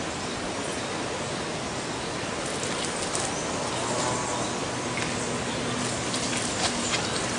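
Steady outdoor background hiss with faint rustling and a few light ticks about two and a half seconds in, and a faint low hum in the second half; no distinct nearby sound source stands out.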